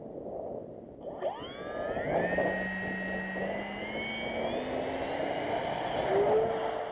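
Electric ducted fan of an RC Mirage 2000 model jet spooling up. From about one and a half seconds in, a high whine with several pitches rises steadily and is loudest near the end, over heavy wind noise on the microphone.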